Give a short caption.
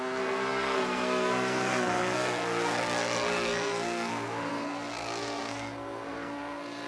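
OS FS-120 Surpass III four-stroke glow engine of a Seagull Yak 54 RC model plane running in flight, driving its propeller. The engine has freshly fitted bearings.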